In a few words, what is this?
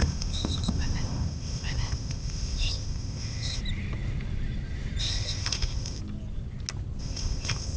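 gull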